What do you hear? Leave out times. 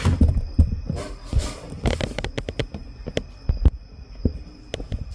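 Handling noise from the recording phone being set in place: a scattered run of clicks and knocks with some rustling.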